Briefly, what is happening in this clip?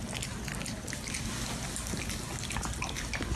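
Shiba Inu dogs chewing bits of cake: faint, irregular crunches and clicks of teeth.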